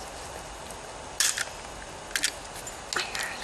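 Riveting tool closing an eaglet's rivet leg band: one sharp pop a little under one and a half seconds in, then a few lighter clicks of the tool.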